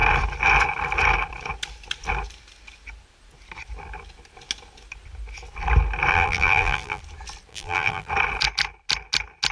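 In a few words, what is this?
paintball marker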